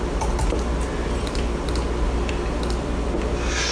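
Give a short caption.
Scattered light clicks and taps on a laptop keyboard and computer mouse, over a low steady hum.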